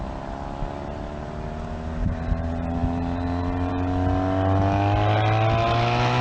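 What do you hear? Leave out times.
2005 Triumph Thruxton parallel-twin with a TT exhaust and Lossa mini reverse-cone silencers, accelerating toward the listener from a distance. Its note climbs steadily in pitch and grows louder.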